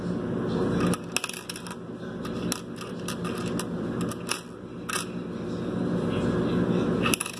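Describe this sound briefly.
Lincoln cents clicking and clinking against each other and the wooden tabletop as a hand sorts through a roll of pennies. The sharp clicks come scattered, some in quick little clusters, with short pauses between.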